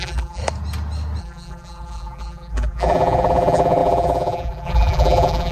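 Cummins Onan 5500 gasoline RV generator cranked by its starter for about a second and a half, then catching and settling into a steady run. This is the first start after its fuel pump was replaced to cure fault-code-36 shutdowns, and the running engine sounds really good.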